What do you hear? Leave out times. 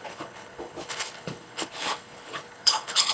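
Light scattered clicks and metal clinks of parts being set in a milling-machine vise and a wrench being picked up off the steel table.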